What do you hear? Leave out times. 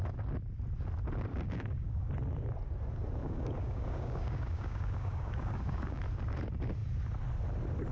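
Wind buffeting a helmet-mounted camera's microphone during a tandem parachute descent: a loud, steady rush with heavy low rumble.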